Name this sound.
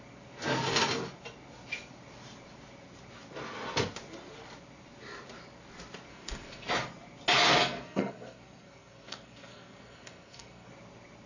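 knife chopping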